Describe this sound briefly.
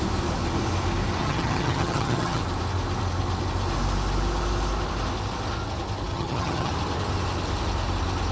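Cabin noise of a moving KSRTC deluxe air bus: a steady low engine and road rumble.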